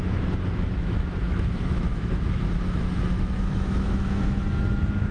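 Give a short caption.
Kawasaki Z900 inline-four engine running at steady revs while the motorcycle is ridden at speed. The even engine note is mixed with a rushing haze of wind noise.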